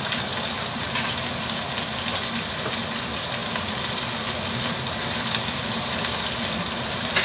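Vegetables and curry paste sizzling steadily in a wok over a gas flame, an even crackling hiss.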